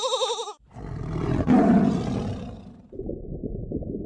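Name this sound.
sheep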